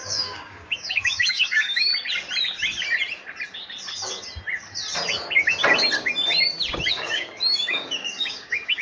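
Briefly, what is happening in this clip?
A mix of songbirds in an aviary chirping and singing at once, a dense, unbroken chorus of short overlapping chirps and whistles.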